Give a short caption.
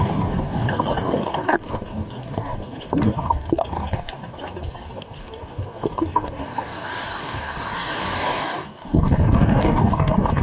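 Scuba regulator exhalations heard through an underwater camera.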